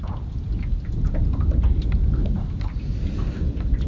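Wind buffeting the camera microphone: a loud, ragged low rumble, with a few faint ticks over it.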